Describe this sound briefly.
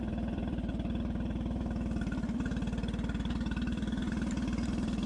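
Outboard engine idling steadily during its after-service test run.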